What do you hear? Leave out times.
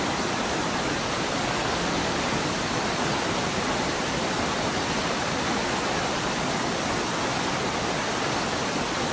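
Whitewater rushing steadily down a steep, boulder-choked creek cascade.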